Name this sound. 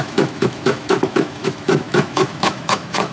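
striking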